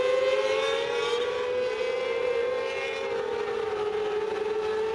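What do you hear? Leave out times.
Several mini sprint race cars lapping a dirt oval, engines held at high revs, their overlapping notes rising and falling in pitch as the cars go through the turns and down the straights.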